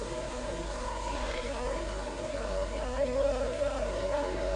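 Steady machinery hum from a powered-up vertical machining center: several held tones over a low drone, unchanging throughout.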